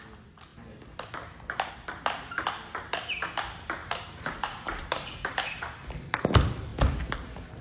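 Table tennis rally: the ball clicking off the paddles and the table in a steady back-and-forth, about two to three hits a second. Near the end come a couple of dull thumps, and then the sound cuts off.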